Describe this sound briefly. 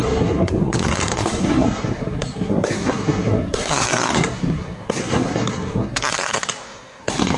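37-shot firework barrage cake firing: a rapid, loud series of shots and mid-air bursts.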